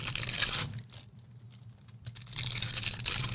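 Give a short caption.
Card box packaging being torn open: plastic wrap and foil crinkling and tearing in two spells with a short pause between them.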